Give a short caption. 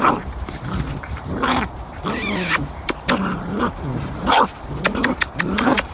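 Puppies play-fighting, yapping and growling in short bursts.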